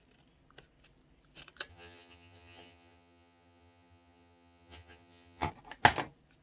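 Small scissors snipping through colored paper in a few quiet cuts, with two sharper, louder clicks about five and a half seconds in.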